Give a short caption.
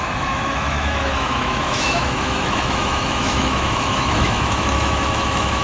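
Mack LR garbage truck's diesel engine running steadily with a faint whine from its hydraulics while the Labrie Expert body's cart tipper lifts and empties recycling carts into the hopper.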